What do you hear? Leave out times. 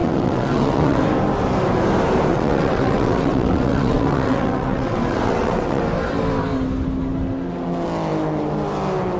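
Race car engine running hard, its pitch rising again and again in repeated runs.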